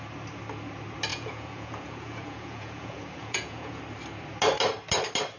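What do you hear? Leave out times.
Metal spoon stirring thick chicken masala in a steel handi, with occasional scrapes and clinks against the pot.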